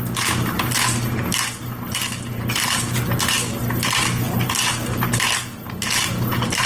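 Pepper mill grinding black pepper: a crunching grind in repeated short twists, about two a second.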